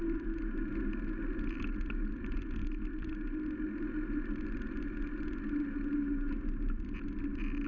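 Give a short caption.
Steady wind rush and rolling road noise on a bicycle-mounted action camera riding on a wet asphalt road, with light rattles from the bike over the road surface.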